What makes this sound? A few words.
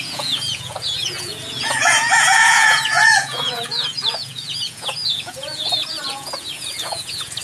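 chicks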